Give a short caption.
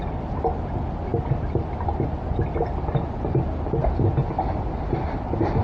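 Paintbrush being stirred in a glass jar of water to rinse out water-based paint: faint swishing of water with scattered light ticks.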